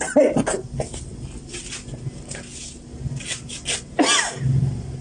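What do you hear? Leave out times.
A man coughing in several sharp fits.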